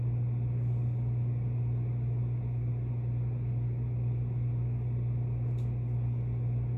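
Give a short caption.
A steady low hum runs under everything.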